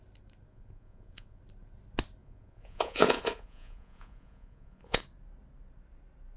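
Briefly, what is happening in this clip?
Metal links of an Omega Constellation's two-tone steel-and-gold bracelet clicking and clinking as the bracelet is flexed and turned in the hands.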